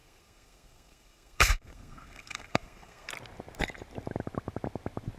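Handling noise close to the microphone as a hand grips the camera: a loud knock, then scattered knocks and a rapid run of even clicks, about ten a second, near the end.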